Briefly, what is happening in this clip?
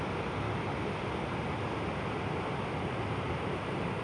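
Waterfall rushing steadily and loudly, a constant noise of white water falling into a river pool.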